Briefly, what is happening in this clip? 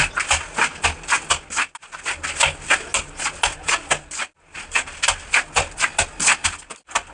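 Hand tool chipping and scraping at rough mortar on a stripped bathroom wall.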